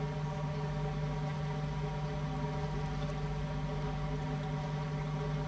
Vilnius, Lithuania, pipe by the river
small microphones in the pipe by the river. additional channel: electromagnetic antenna Priezor